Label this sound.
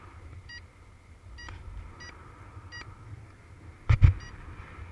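variometer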